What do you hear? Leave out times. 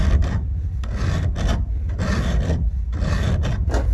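A spinning bench-grinder buffing wheel polishes a metal blade held against it, giving a steady whir with a few held tones.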